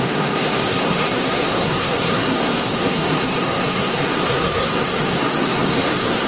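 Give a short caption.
Ninja countertop blender puréeing a cooked tomato, pepper and onion salsa with broth. A few clicks from the controls.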